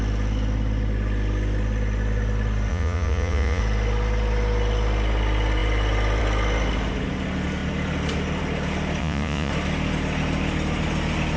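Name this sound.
tractor engine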